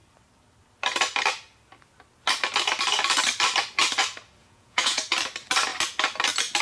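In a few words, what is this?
clattering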